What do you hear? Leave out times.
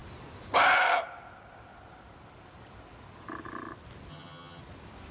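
Muntjac (barking deer) calls.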